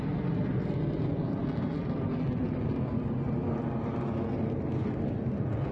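Military aircraft flying overhead at an air show: a steady, loud engine rush.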